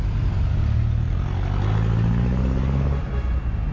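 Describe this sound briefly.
Busy city-avenue traffic: cars and buses running past in steady engine and tyre noise.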